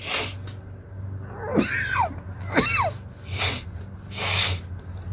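A cat meowing twice, each meow a short rising-then-falling cry, between several short breathy puffs.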